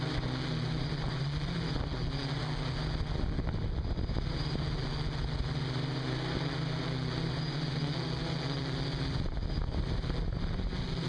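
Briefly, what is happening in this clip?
DJI F450 quadcopter's four brushless motors and propellers humming steadily, recorded from the camera on its frame, with wind noise on the microphone.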